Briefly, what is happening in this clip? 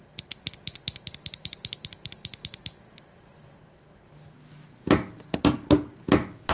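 Mechanical keyboard switch (Geonworks Black) worked by hand: a few spaced, sharp clicks.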